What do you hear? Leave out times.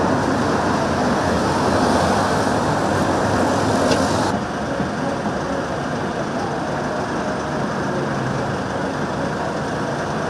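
City street ambience: road traffic passing and people talking in the background.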